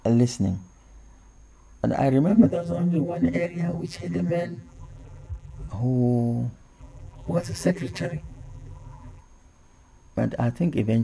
Emerald Hill, Harare, Zimbabwe - Mavis Moyo and women taking matters in their own hands…
...Mavis tells one story of rural women taking matters in their own hands…